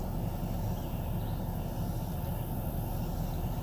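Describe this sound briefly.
Outdoor ambience.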